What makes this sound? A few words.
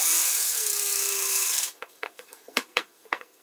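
cordless drill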